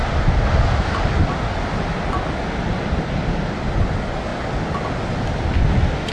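Wind buffeting the microphone over the steady wash of ocean surf, rising and falling in gusts, with a few light clicks.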